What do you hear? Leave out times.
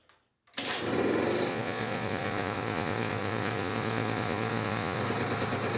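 1986 Honda Spree's 50cc two-stroke engine cold-started with the kickstarter: a few knocks.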